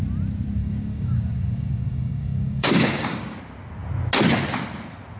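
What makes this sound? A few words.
shotgun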